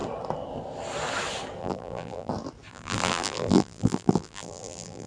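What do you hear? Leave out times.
Rustling of padded winter clothing and crunching snow as a person shifts about lying under an ATV.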